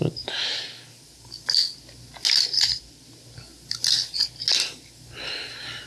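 Folding knives being handled and lifted off a wooden table: about five short, sharp clicks and knocks spread over a few seconds, with soft rustling between them.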